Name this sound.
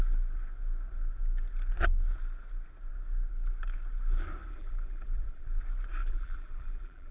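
paddling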